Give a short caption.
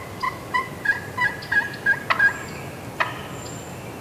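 Wild turkey calling.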